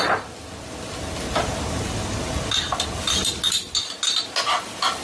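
Chopped peppers frying in butter in a frying pan: a loud burst of noise as they go in, then a steady sizzle while a spoon clicks and scrapes against the pan as they are stirred.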